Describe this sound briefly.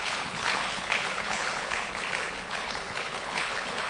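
Audience applauding, many hands clapping together in a dense, even patter.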